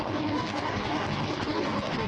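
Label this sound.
paintball marker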